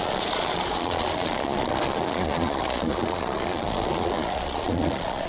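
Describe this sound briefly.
An off-road vehicle driving through a muddy, waterlogged track, its tyres splashing and churning through mud and water, with scattered sharp splashes and knocks.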